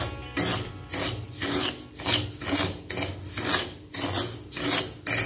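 A wooden spatula scraping and stirring dry semolina (rava) in a kadai, in quick, regular raspy strokes about two to three a second: the semolina being dry-roasted on low heat.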